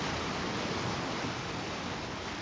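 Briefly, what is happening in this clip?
Wind rushing over the microphone and water washing, with a steady low hum underneath.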